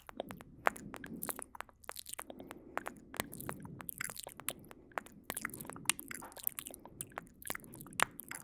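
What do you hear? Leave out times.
Layered ASMR mouth sounds close to a fluffy-covered microphone: a dense, quick run of wet clicks and smacks from lips and tongue over a softer breathy layer.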